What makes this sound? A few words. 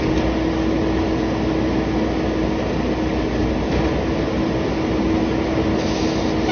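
garbage truck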